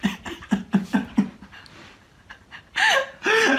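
People laughing: a quick run of short, breathy laughs, then after a pause a louder burst of gasping laughter near the end.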